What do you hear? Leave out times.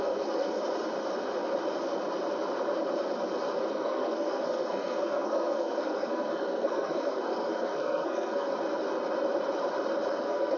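Freight train's boxcars rolling past close by: a steady clatter and rumble of steel wheels on the rails.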